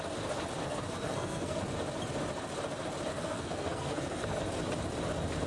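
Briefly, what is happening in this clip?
TEM2 diesel-electric shunting locomotive on the move, heard from its outside walkway: the six-cylinder diesel engine runs steadily under the mixed noise of the wheels on the rails.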